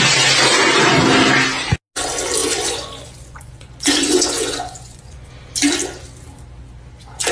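A squat toilet flushing with a loud rush of water, cut off abruptly about one and a half seconds in. After it, a cat meows three times, spaced a second or two apart.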